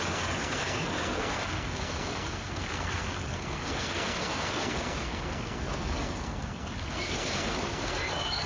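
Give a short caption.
Small lake waves washing in over a rocky cobble shore.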